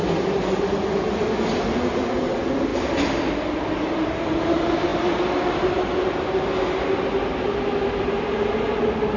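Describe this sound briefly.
Moscow metro train at the platform, a steady loud rumble with a motor whine that rises slowly in pitch as the train gathers speed.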